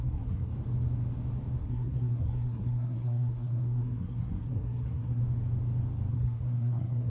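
A steady deep drone with a rumble beneath it, holding level without change: the kind of low underscore laid under a tense horror scene.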